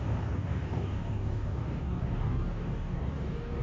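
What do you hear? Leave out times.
Car driving along a city street: a steady low rumble of engine and road noise.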